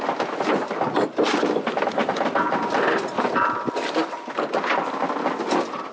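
Lines and rigging hardware being worked on a sailboat while a makeshift shroud is tensioned: irregular clicks and knocks throughout, with a thin squeak held for a few seconds from about two and a half seconds in.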